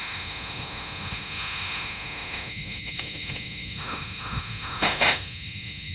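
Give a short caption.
Summer forest ambience.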